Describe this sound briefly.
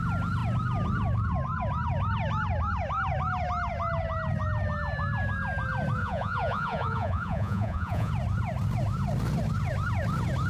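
Several sirens sounding at once.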